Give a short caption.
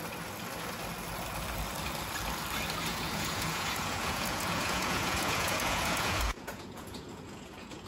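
Model electric locomotive and its wagons running on the model track close by, a steady noise of wheels and running gear that grows louder as the train approaches.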